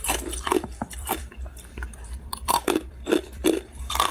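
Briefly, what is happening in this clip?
Ice coated in matcha powder being bitten and chewed close to the microphone: a dense, irregular run of sharp cracks and crunches as the ice breaks between the teeth.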